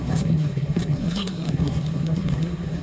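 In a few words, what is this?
lizard chewing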